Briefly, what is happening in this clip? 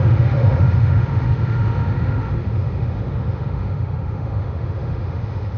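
Metrolink bilevel passenger coaches rolling past with a steady rumble. After a brief break, an approaching Metrolink diesel locomotive sounds its horn.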